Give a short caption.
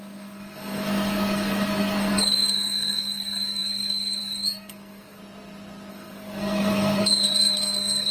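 Metal lathe cutting an internal thread in a steel gear, with the spindle humming steadily.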